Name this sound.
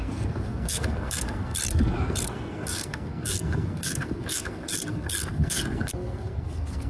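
ratchet wrench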